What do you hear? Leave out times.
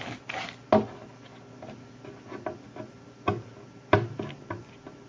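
Unpacking noises: white foam packing being pulled and rubbed off the metal case of a spot welder, with irregular rustling scrapes and sharp knocks as the case is handled and set down.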